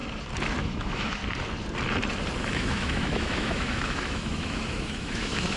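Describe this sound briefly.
Wind buffeting the microphone on a fast mountain-bike descent, over the rumble of tyres on the dirt trail.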